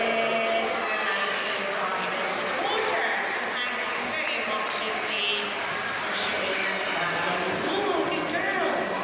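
Indistinct chatter of an audience in a large indoor hall, many voices overlapping with no single clear talker.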